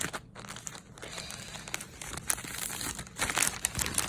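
Plastic clothing packaging bags crinkling and rustling as they are handled, with irregular crackles throughout.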